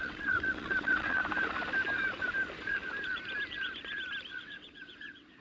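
A flock of common scoters calling: many short, overlapping whistled notes, with a quicker, higher run in the middle, fading out near the end.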